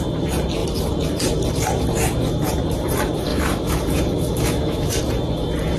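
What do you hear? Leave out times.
Kitchen scissors snipping through a raw slab of pork spare ribs between the bones: faint, repeated short clicks of the blades closing.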